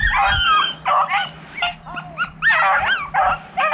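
A pack of beagles baying in quick, high yelping calls that overlap one another, about two or three a second: hounds giving tongue on a rabbit's trail.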